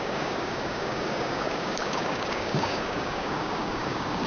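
Steady rushing of a shallow, fast-flowing mountain creek over rocks. A faint tick about two seconds in and a few brief sharp sounds near the end.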